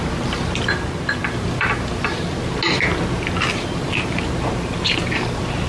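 Close-miked mouth sounds of biting into and chewing a pan-fried gyoza dumpling: soft wet smacks and clicks, the loudest about three seconds in.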